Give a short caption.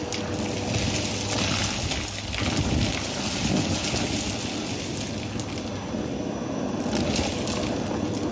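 Vacuum cleaner running steadily with its hose nozzle sucking up a pile of mixed confetti, glitter, paper scraps and coins from carpet.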